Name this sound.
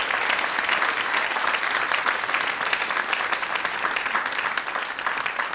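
applause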